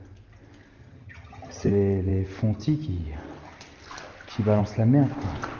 Moyeuvre-Grande, France - Asphyxiant tunnel
In the underground iron mine of Moyeuvre-Grande, walking towards the flooded part of the mine. There's a very-very strong lack of oxygen (16,4% to 15%). It's dangerous and you can hear me walking like a galley slave, with high difficulties to breathe. We know that we have no more than 10 minuts to verify the entrance of the called Delivrance tunnel, just because of the lack of oxygen. We encountered a defeat because we would need a boat. But a boat would mean more than 20 minuts, it's impossible, death would be near. The bip you hear is the oxygen detector and the level is so dreadful that we made a shut-down on the automatical alarm - it would be shouting everytime. It was, for sure, a critical incursion in this part of the mine. Finally, it took us 12 minuts to verify the impossibility to go beyond the asphyxiant gas district. Recorded binaural in a extremely harsh period, sorry that this recording is not perfect.
10 December 2016